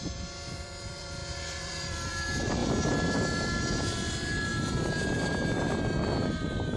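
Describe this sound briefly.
Thunder Tiger Raptor 50 nitro RC helicopter flying flips: its engine and rotors make a steady high whine that wavers slightly in pitch.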